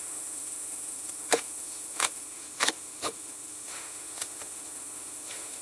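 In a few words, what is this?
knife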